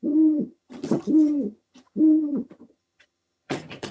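A great horned owl hooting: three deep hoots of about half a second each, with a short clatter of clicks near the end.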